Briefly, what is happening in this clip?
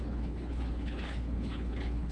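Caterpillar 432E backhoe loader's diesel engine running steadily, heard from inside the cab, with irregular scraping and rattling as the backhoe bucket digs into the soil.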